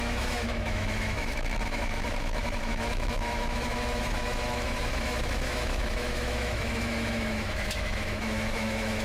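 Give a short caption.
Ford Escort Mk2 rally car with a Connaught Warrior 2.4 engine, heard from inside the cabin at full speed on gravel. The engine revs rise and fall repeatedly as the driver works through the sequential gearbox, over a constant rush of tyre and road noise with sharp ticks of stones hitting the car.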